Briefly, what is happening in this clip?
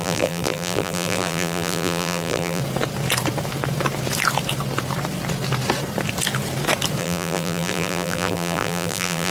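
Close-miked eating sounds: soft bites and chewing of a cake with scattered small clicks.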